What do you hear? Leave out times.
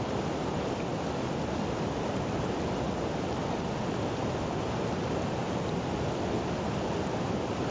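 A stream's fast-flowing water rushing steadily.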